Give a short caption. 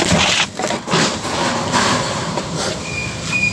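Handling noise from the recording phone: irregular rubs, scuffs and knocks as it is gripped against a palm.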